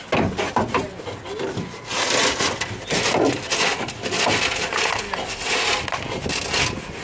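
A paintbrush scraping along the inside of a car door's sheet-metal shell, sweeping crumbs of shattered window glass, with irregular scratchy strokes and sharp clinks of the glass pieces.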